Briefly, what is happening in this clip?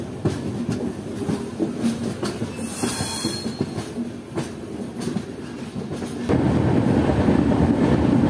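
Cholan Superfast Express passenger train running on the line: a steady rumble with the clickety-clack of wheels over rail joints.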